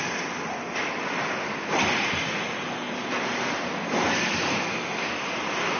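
Plastic cup-lid forming and packing machine running, a steady mechanical noise with a sharp, louder burst about every two seconds as it works through its cycle.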